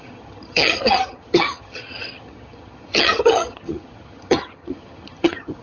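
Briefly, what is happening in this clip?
A person coughing over and over in an asthma coughing fit, unable to stop.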